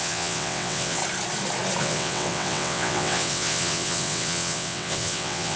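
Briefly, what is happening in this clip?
Hot cooking oil sizzling around a wooden chopstick held in the pot, a test of whether the oil is hot enough for frying.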